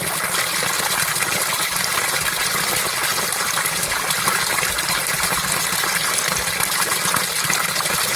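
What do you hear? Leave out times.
A thin stream of water falling into a shallow pool, splashing and trickling steadily.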